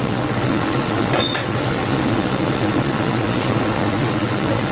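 Steady running noise of a diesel express train heard from inside its leading car, with a constant low engine-and-track hum. A few short clicks and a brief high beep come about a second in.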